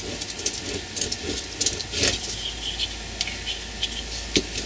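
Glue stick rubbed back and forth over paper: faint scratchy strokes with small clicks, and a sharper tap near the end.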